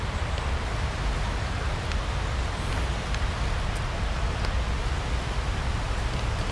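Wind noise on the microphone: a steady hiss over a low, unsteady rumble, with a few faint ticks.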